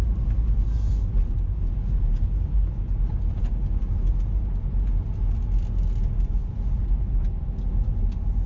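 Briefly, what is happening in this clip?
Car driving along a road: a steady low rumble of tyre, road and engine noise, with faint clicks now and then.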